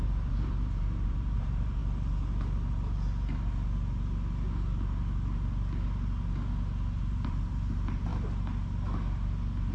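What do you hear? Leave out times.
Tennis balls bouncing and being struck, sharp echoing knocks at irregular intervals, in an indoor tennis hall over a steady low hum.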